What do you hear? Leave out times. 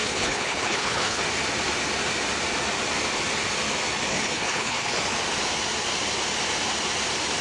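Steady airplane cabin noise in flight, the engines and rushing air making an even, unbroken drone; the fireworks below make no audible bangs.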